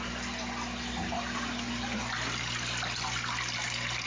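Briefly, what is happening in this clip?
Aquarium water steadily trickling and bubbling over a constant low hum from the tank's pump or filter.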